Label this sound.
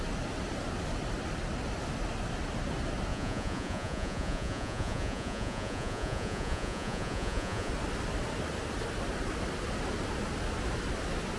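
waterfall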